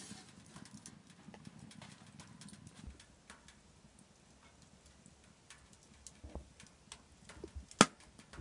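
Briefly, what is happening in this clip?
Wood fire crackling inside a Winnerwell Nomad woodstove.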